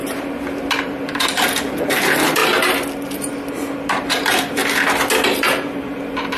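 Coins dropped one after another into a combo vending machine's coin slot, clicking and clinking irregularly as the coin mechanism takes them in to fill the change tubes. A steady hum from the machine runs underneath.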